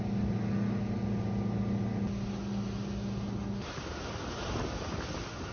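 Speedboat engine running with a steady low hum, which cuts off about three and a half seconds in, leaving only wind and water rushing past the boat.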